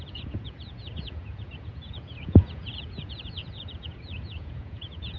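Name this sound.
chick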